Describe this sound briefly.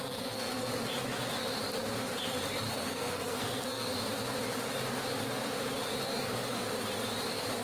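A mass of honeybees buzzing in a dense, steady hum while colonies are being merged into one hive. A few faint knocks and rustles come and go.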